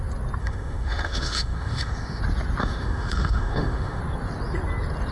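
Close handling noise of the FPV drone's onboard camera: rustling and scattered clicks as the drone is carried from a car boot, then a single sharp thud a little past halfway as it is set down on asphalt, followed by a few light footsteps. The motors are not running.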